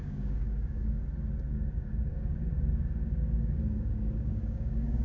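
Kei mini truck's small engine running as the truck drives slowly, heard from inside the cab: a steady low rumble that grows slightly louder.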